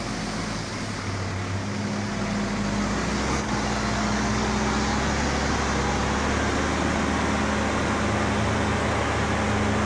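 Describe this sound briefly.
Heavy diesel truck engine working hard under load, running steadily.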